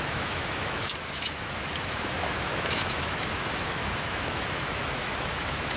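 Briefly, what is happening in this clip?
Steady rushing of a river, with a few sharp pops from a wood bonfire.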